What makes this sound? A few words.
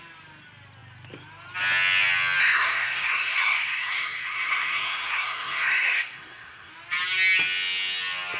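circular saw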